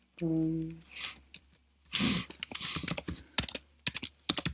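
Typing on a computer keyboard, a few scattered keystrokes becoming a quick run of clicks over the last two seconds. A short hummed voice sound comes about half a second in.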